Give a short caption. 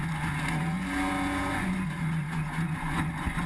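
Yamaha FL400 Pilot dune buggy's engine heard from onboard, running hard across sand. Its pitch rises and falls several times as the throttle is worked.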